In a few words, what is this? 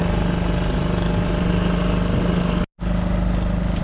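outboard motor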